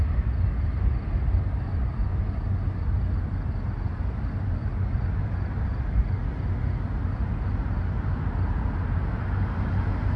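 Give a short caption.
Street traffic noise.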